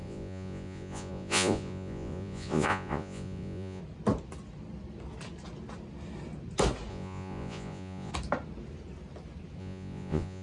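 Hardwood firewood being split by hand: six sharp knocks of a splitting blade or split pieces hitting wood, irregularly spaced, the loudest about seven seconds in, a couple followed closely by a smaller second knock.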